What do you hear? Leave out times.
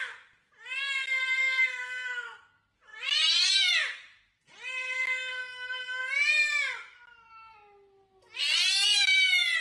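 A cat meowing loudly and repeatedly.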